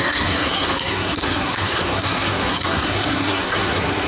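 A sharp clink of a metal fork against a ceramic bowl right at the start, then soft chewing of a mouthful of noodles with a few light clicks of the fork in the bowl.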